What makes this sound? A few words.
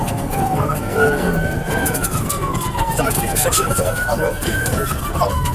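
police siren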